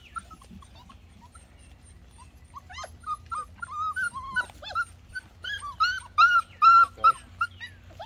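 Goldendoodle puppies whimpering and yipping in short, high calls. The calls are sparse and faint at first, then come thick and fast from about two and a half seconds in.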